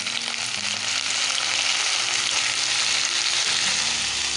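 Chopped long beans and pointed gourd sizzling steadily in hot oil in a non-stick wok.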